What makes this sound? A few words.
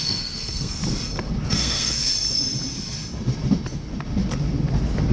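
train wheels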